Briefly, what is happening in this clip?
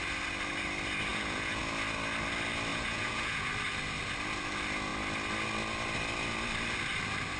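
Off-road motorcycle engine being ridden hard, its pitch rising and falling over and over with throttle and gear changes.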